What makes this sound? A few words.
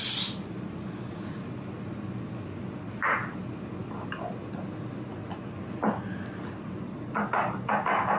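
aerosol spray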